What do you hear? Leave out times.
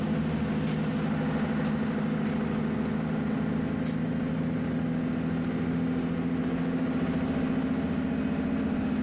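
Diesel engine of a Mercedes-Benz Citaro O530G articulated bus running steadily.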